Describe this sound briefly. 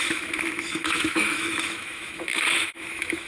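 Hockey skate blades scraping and carving across the ice, with several sharp cracks of sticks shooting pucks and pucks striking hard surfaces.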